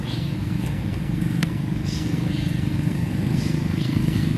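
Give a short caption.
Scattered short, high-pitched animal squeaks and chirps.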